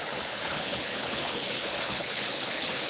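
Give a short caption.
Lionel model trains running on the layout's track.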